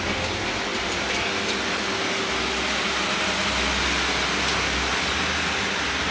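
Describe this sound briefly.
Steady background noise of a grocery store: an even hiss with a low hum, typical of shop ventilation and refrigeration, with a few faint clicks.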